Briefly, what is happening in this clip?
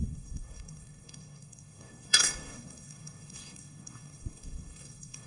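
Kitchen handling sounds as a spoon spreads meat filling on puff pastry.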